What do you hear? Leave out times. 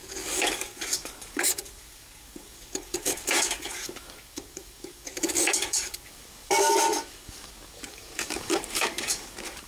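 Pots, dishes and utensils clinking and clattering in short irregular knocks during cooking prep.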